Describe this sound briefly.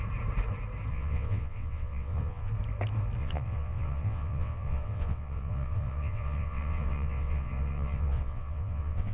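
Wind buffeting and tyre-on-road rumble picked up by a bicycle-mounted camera's microphone while a road bike rides at race speed, around 20 to 29 mph. A few sharp clicks and knocks come through.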